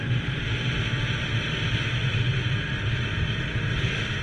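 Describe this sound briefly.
ATV engine running at cruising speed, mixed with tyre noise on a gravel road and wind rush. The engine note drifts slightly up and down.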